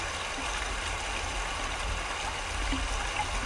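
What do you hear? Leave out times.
Shallow river rapids rushing over rocks: a steady, even noise of running water, with a few short sharper splashes now and then.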